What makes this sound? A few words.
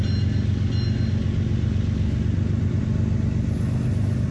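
diesel locomotive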